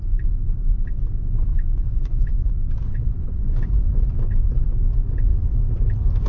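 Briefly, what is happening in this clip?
Low, steady road and tyre rumble inside the cabin of an electric Tesla on a slow residential turn.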